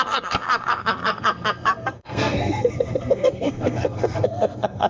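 People laughing hard in quick, rhythmic bursts of laughter. The laughter breaks off sharply for a moment about two seconds in, then goes on.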